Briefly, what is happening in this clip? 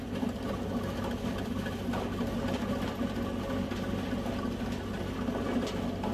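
Stainless-steel vegetable slicing machine running and slicing garlic.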